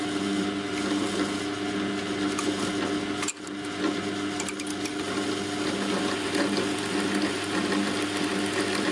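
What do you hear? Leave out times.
Drill press motor running steadily with a small twist bit, drilling into a broken-off screw stub in a Bakelite meter terminal block.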